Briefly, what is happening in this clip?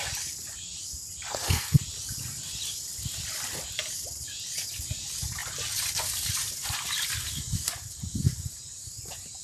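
Rural outdoor ambience.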